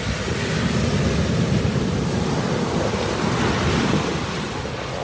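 Small waves breaking and washing up on a sandy beach, the surf swelling over the first couple of seconds and easing near the end, with wind rumbling on the microphone.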